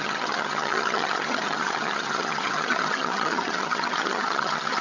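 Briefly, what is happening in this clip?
Small spring water trickling steadily out of a rocky hole in moorland turf while a water bag is held in the flow.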